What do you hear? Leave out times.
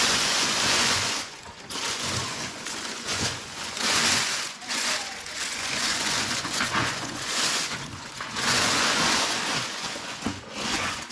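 Thin plastic bag crinkling and rustling in long stretches as it is pulled off a laser printer, broken by several dull thumps as the printer and its foam packing are handled.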